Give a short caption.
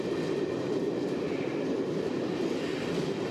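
Passing train of heritage railtour coaches running through a station at speed.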